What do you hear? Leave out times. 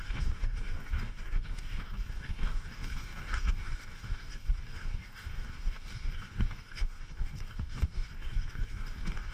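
Mountain bike riding fast over a leaf-covered, rocky dirt trail: wind rumbling on the camera microphone, with the bike knocking and rattling over roots and rocks.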